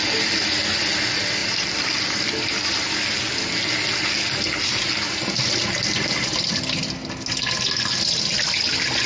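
Kitchen tap running into a bowl of sliced bitter melon in a stainless steel sink, with water splashing as hands rub the pieces. For the last few seconds the water pours off the tipped bowl into the sink, louder, then stops about a second before the end.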